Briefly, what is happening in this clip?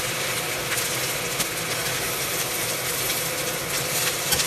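Bubble and squeak (mashed potato and Brussels sprouts) frying in a hot spun iron pan with a steady sizzle. Scattered short scrapes and taps come from a metal slotted spatula turning the mix.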